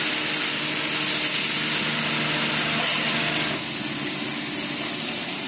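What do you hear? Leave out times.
Automatic car wash: high-pressure water jets spraying a car with a steady hiss over the steady hum of the wash machinery.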